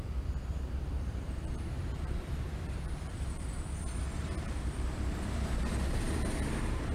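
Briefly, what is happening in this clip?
City bus passing close by on a wet street, a loud rush of engine and tyre noise, opened by two sharp knocks.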